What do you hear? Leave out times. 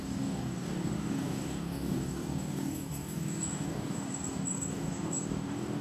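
A motor vehicle engine running steadily at an even, low pitch, with no revving.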